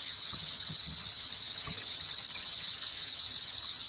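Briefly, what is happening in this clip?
A steady, high-pitched chorus of tropical insects droning without a break. Scattered faint short calls and a few soft low knocks come through underneath.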